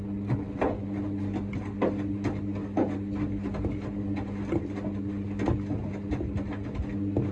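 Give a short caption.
Hoover DXA front-loading washing machine tumbling its load in the rinse.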